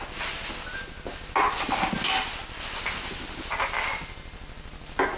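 Plastic shopping bag rustling while it is unpacked, with a few sharp knocks and clinks of items set down on a kitchen bench, the loudest about one and a half seconds in.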